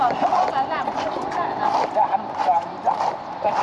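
Indistinct chatter of other people talking nearby, with scattered footsteps tapping on a glass walkway floor.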